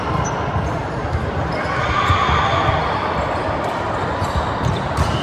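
Gym sound between volleyball rallies: players' voices and chatter echoing in a large hall, with a volleyball bouncing on the hardwood floor and a few short sharp clicks and squeaks. The voices rise briefly a little after one and a half seconds in.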